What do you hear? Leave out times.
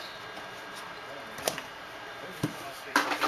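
A cardboard trading-card box being handled.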